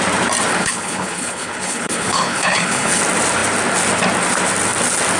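A steel spoon clicking lightly against a glass mixing bowl and a plate, about five times, over a steady hiss.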